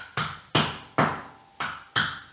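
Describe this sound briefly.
Hammer tapping plastic wall plugs down into holes drilled in a concrete floor: about fourteen sharp blows in quick runs of two to four, each ringing briefly.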